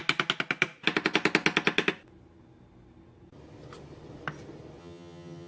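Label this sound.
knife chopping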